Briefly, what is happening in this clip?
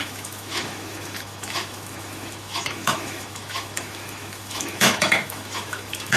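Spoon stirring thick yogurt raita in a glass bowl, knocking against the glass in irregular clinks.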